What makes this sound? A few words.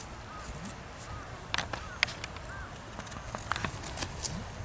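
outdoor ambience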